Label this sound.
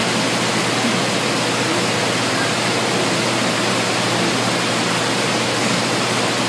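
hiss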